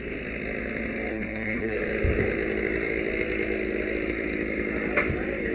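A small engine running steadily, with one knock about a third of the way in.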